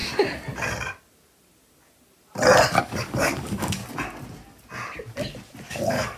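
Two dogs play-fighting, growling fiercely in play. The growls break off about half a second in and stop completely for a second and a half, then start again.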